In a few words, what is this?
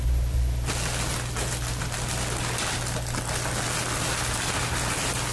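rummaging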